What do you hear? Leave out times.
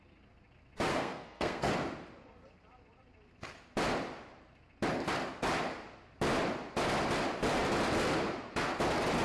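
A long string of firecrackers going off. Scattered single bangs come first.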